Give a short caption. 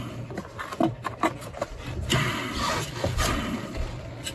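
Handling noise from a shop vac's motor and fan housing being turned over in the hands.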